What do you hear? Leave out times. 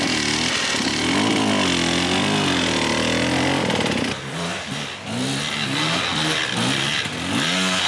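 Dirt bike engines revving hard in repeated bursts, the pitch rising and falling over and over as the bikes are worked up a steep, rough slope.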